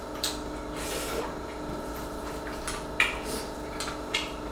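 Eating by hand: short wet smacks of chewing and of fingers squishing rice against plates, about half a dozen, the loudest about three seconds in, over a faint steady hum.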